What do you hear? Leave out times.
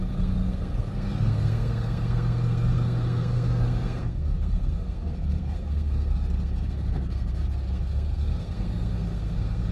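Drag-race Dodge Dart's engine running at a steady low idle as the car creeps forward.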